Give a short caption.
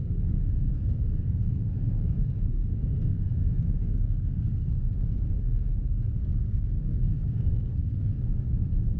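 Airliner's jet engines at takeoff power heard from inside the cabin during the takeoff roll: a loud, steady, low rumble.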